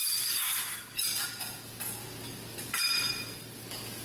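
Steel épée blades clashing and scraping, three clashes with a brief metallic ring: just after the start, about a second in, and about three seconds in.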